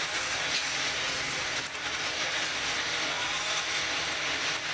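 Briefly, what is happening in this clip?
Kominato Railway KiHa 200 diesel railcar running, its DMH17C diesel engine and hydraulic transmission with wheels on the rails giving a steady, loud noise.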